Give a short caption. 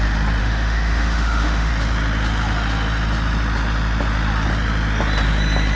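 A steady low engine drone, like a motor idling or running at a constant speed.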